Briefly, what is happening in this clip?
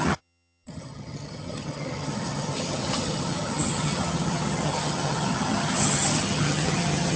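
Steady rumble of road traffic.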